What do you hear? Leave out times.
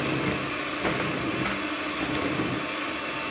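Miyako electric mixer's motor running steadily, its beaters whisking cake batter in a plastic bowl.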